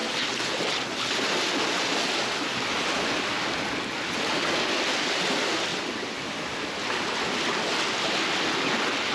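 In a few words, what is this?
ocean waves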